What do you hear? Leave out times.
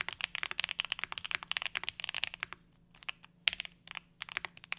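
Typing on a Cykle7 keyboard with PC plate, full foam, PBT keycaps and filmed, lubed Akko V3 Cream Black Pro linear switches: fast runs of keystrokes in four long bursts with short pauses, thinning to scattered single key presses.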